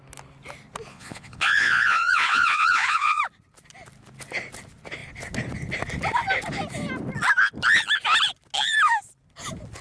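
Children screaming in high, wavering shrieks without words. One long loud scream comes about one and a half seconds in; more shorter shrieks follow in the second half, over rough rumbling from a jostled handheld camera.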